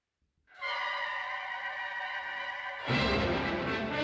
Südviertel, Essen, Deutschland - essen, philharmonie, alfred krupp concert hall, orchestra rehearsal
Im Alfred Krupp Saal der Philharmonie Essen. Der Klang einer Probe des Sinfonieorchesters Teil 2.
Inside the Alfred Krupp concert hall. The sound of a rehearsal of the symphonic orchestra - part 2
Projekt - Stadtklang//: Hörorte - topographic field recordings and social ambiences
Essen, Germany, June 2014